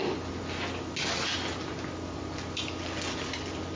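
Foil sandwich wrapper crinkling in a few short bursts as the sandwich is handled, the sharpest one right at the start and softer ones over the next three seconds.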